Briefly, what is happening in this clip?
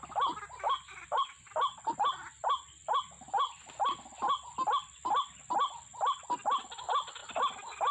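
White-breasted waterhen calling.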